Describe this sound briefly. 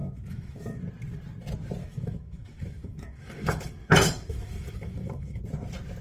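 Knife chopping potatoes on a cutting board: a handful of sharp, irregularly spaced knocks of the blade hitting the board, with lighter taps between them.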